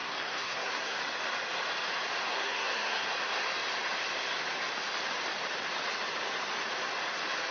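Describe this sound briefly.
Freight cars of a Florida East Coast train, hopper and tank cars, rolling steadily past on steel wheels and rail: a continuous rumble of wheels over the track with a faint high ringing.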